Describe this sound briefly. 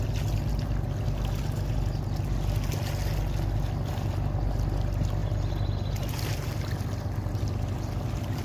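A speedboat running past at speed, its engine drone mixed with wind on the microphone and water wash.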